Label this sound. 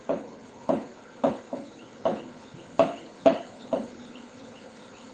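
knocking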